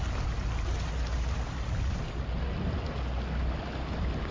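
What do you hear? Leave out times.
Shallow river water rushing over rocks in a steady wash.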